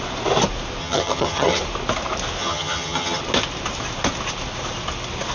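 A cardboard box being opened by hand: a scrape, then a quick run of sharp cracks and taps as the flaps and tape give, with the loudest single crack about three and a half seconds in and a softer one just after.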